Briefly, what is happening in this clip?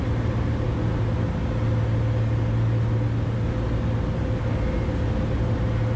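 Cessna 180's six-cylinder piston engine and propeller heard inside the cockpit, a loud steady drone on final approach.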